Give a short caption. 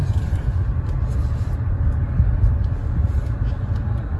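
Low steady rumble inside the cabin of a 2023 VW ID.4 electric car creeping slowly into a parking space, with a few faint clicks.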